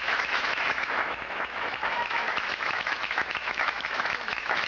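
Ringside audience applauding, many hands clapping in a steady, dense patter.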